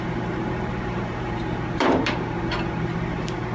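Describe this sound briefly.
Heavy metal collimator handled on a gamma camera's collimator cart.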